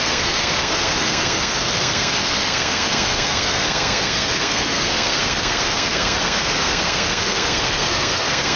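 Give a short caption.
Loud, even static hiss filling the webcam's audio track, with no singing or speech heard through it: the recording's sound is swamped by noise.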